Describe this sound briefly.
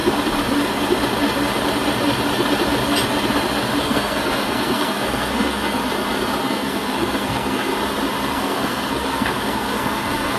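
KitchenAid stand mixer's motor running steadily with its wire whisk beating egg whites as hot sugar syrup is poured in, the whipping stage of an Italian meringue.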